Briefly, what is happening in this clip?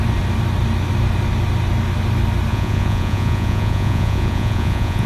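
Steady low engine drone heard from inside a cabin, with a faint steady whine above it and no change in speed.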